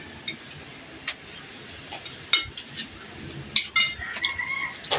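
Spoons and forks clinking now and then against plates and bowls during a meal, a handful of short separate clinks.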